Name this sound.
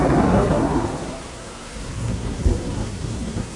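thunderstorm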